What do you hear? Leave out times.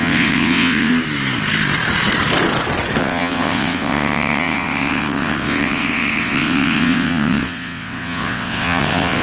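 Enduro dirt-bike engines revving in quick throttle bursts, the pitch rising and falling rapidly as riders pick their way up a rocky trail.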